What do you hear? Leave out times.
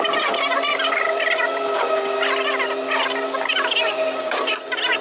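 Fast-forwarded sound of the top cover being set back onto a packaged AC unit: squeaky, chattering scrapes and clatter of the metal panel being handled, over a steady hum.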